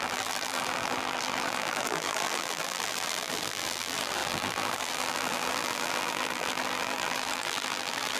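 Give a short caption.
Boat engine running steadily under a constant rush of wind and water along the hull, with a hooked fish splashing at the surface beside the boat.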